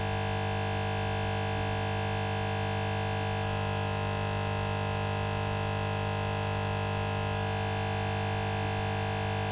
Kaunas, Lithuania, near Kaunas castle - Electrical box
Very close proximity recording of an electrical power grid box. Sharp humming sounds are shifting a little bit in irregular intervals; some background noise from a nearby construction site, people walking by can be heard as well. Recorded with ZOOM H5.